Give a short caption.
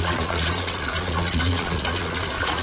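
Bathtub tap running, a stream of water splashing steadily into a filled bath.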